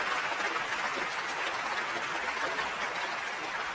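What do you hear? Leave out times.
An audience applauding, a dense patter of many hands that slowly dies away.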